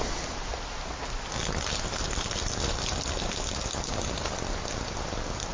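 A few footsteps on dry leaf litter. Then, about one and a half seconds in, pasta water is poured out through a strainer onto the forest floor: a faint, steady splashing hiss with small crackles.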